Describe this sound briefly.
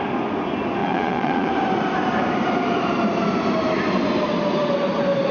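Madrid Metro Serie 3000 electric train arriving at an underground platform.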